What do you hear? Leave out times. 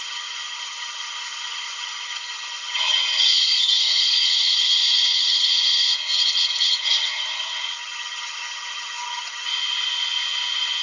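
ATrump mill's end mill cutting an aluminium block.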